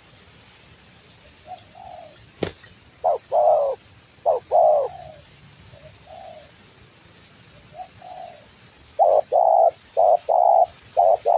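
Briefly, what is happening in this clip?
Spotted doves cooing in repeated phrases of two to five short, low coo notes, with pauses between phrases.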